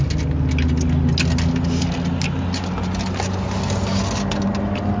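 Steady low hum of an idling car, overlaid with irregular crinkling of the burrito's aluminium-foil wrapper and chewing.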